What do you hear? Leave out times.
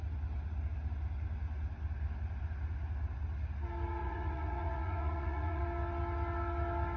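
Approaching locomotive's multi-chime air horn sounding a chord in the grade-crossing pattern.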